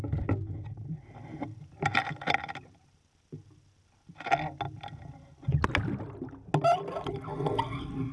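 Loud, rough wind and water noise beside a boat's hull, with sloshing and knocks. About five and a half seconds in, a loud splash and then bubbling and gurgling as the camera is dunked under the sea surface.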